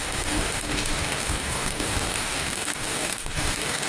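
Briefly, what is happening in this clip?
Stick (shielded metal arc) welding on carbon steel with a 7018 electrode.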